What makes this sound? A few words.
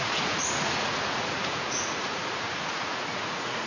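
outdoor ambience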